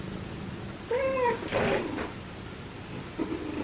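A Sphynx cat gives one short meow, its pitch rising and falling, about a second in, followed right after by a sharp knock that is the loudest sound.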